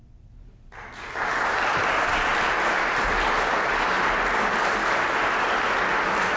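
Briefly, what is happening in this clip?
Audience applauding.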